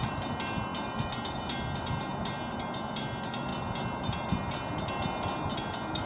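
Railroad grade-crossing warning bells ringing in rapid, overlapping strikes, then cutting off suddenly near the end as the crossing clears.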